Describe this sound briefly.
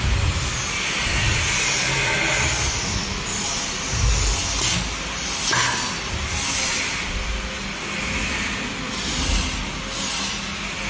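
Pneumatic perfume-bottle pump crimping machine cycling: repeated surges of compressed-air hiss from its valves and cylinders.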